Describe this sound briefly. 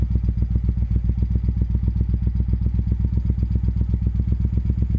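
1974 Moto Guzzi Eldorado 850 air-cooled V-twin idling through stainless Mistral slash-cut slip-on exhausts, with short throttle blips.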